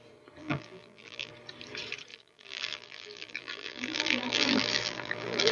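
Paper burger wrapper rustling and crinkling as it is folded back and handled, growing louder about four seconds in, after a single sharp tap under a second in.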